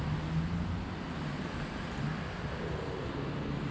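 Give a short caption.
Road traffic.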